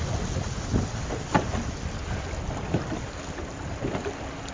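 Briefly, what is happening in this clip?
Wind and choppy water lapping against a small boat's hull, with a few sharp slaps.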